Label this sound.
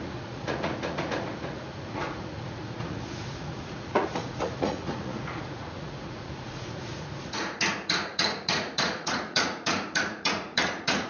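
hammer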